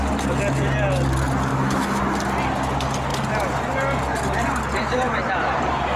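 Indistinct voices of several people talking, over a steady low hum and rumble.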